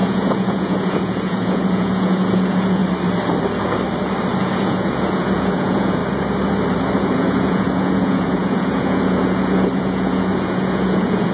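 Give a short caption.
Pilot boat's engines running steadily with a low hum, over a continuous wash of water rushing along the hull.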